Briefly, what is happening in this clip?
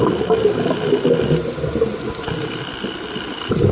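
Scuba diver breathing underwater through a regulator.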